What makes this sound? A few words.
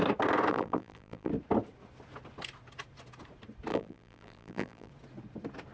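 mallet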